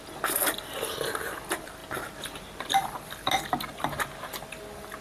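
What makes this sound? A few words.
slurping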